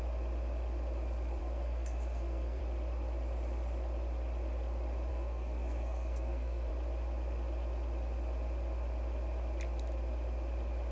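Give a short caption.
A steady low hum, unchanging in pitch and level, like an idling engine or a machine running.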